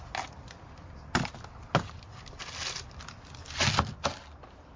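Car suspension parts being set down on a worktable and cardboard boxes: several separate knocks and thuds, with a short plastic-bag rustle about halfway through.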